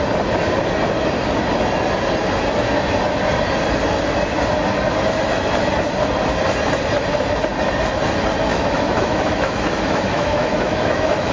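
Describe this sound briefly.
Freight train of covered hopper grain cars rolling past, a steady, loud rumble and clatter of steel wheels on the rails.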